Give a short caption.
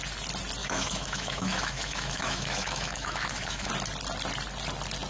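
Thick chayote and chana dal kootu boiling in a steel kadai, bubbling steadily while a steel ladle stirs it, with scattered sharp clicks.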